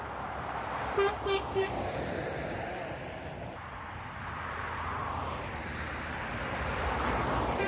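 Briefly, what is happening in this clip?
Motorway traffic passing, with a vehicle horn sounding five short toots.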